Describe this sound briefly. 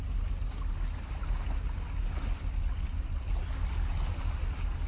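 Wind rumbling on the microphone over the wash of sea water lapping against concrete breakwater blocks.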